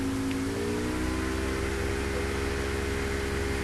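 Steady low machine hum with a few faint steady tones, which glide slightly up in pitch about a second in and then hold, over a faint hiss.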